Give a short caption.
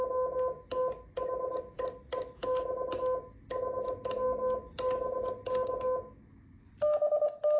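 Morse code hand-sent on a small paddle key: a steady tone of about 500 Hz keyed on and off in dots and dashes, with light clicks from the key.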